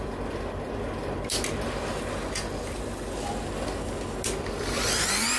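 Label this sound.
pull-back toy car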